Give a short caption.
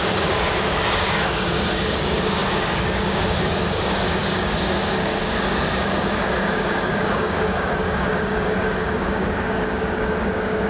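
Boeing 747-400 freighter's four jet engines during landing: a loud, steady jet noise with a high whine that slowly falls in pitch, running on through touchdown and rollout.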